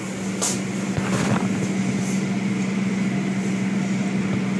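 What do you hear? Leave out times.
Automatic car wash heard from inside the car: water spraying and streaming over the windshield, with a steady low machinery hum.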